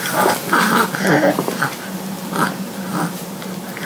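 Baby chewing and smacking on a piece of banana: a cluster of short wet mouth noises in the first two seconds, then another about two and a half seconds in.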